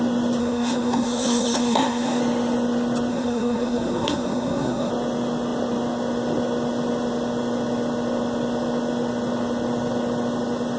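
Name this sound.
hum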